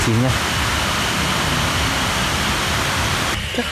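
A man's voice says two words, then a steady hiss of outdoor background noise with no distinct events.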